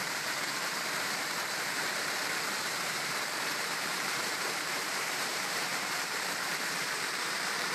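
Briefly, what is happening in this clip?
Long strings of firecrackers going off in an unbroken, dense crackle.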